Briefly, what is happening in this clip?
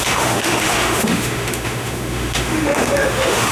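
Handling noises at a table: scattered light taps, clicks and rustles as a paper folder is opened and handled.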